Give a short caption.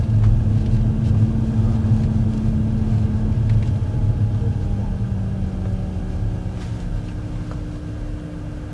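Road and tyre noise heard inside the cabin of an XPeng G6 electric SUV moving slowly in traffic.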